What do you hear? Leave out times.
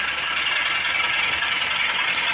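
Model passenger train running on the layout's track: a steady rattling whir of wheels on rail and a small electric motor.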